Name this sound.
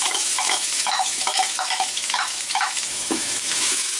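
frying onion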